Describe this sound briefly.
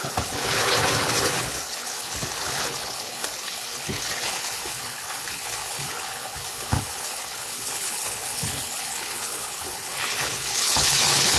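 Fatty smash burger patties sizzling in their grease on an electric flat-top griddle, with a few light knocks of a spatula.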